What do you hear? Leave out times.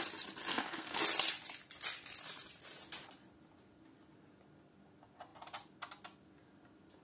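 Plastic shrink-wrap film crinkling as it is torn and peeled off a boxed battery tester.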